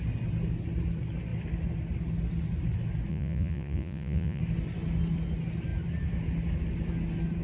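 Steady low engine hum at one unchanging pitch, over a low rumble.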